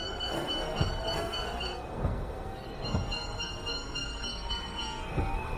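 A Japanese level-crossing warning bell ringing over and over in an even beat, stopping about five seconds in. Under it an electric train passes, with a motor whine that slowly rises in pitch and a few low wheel clacks.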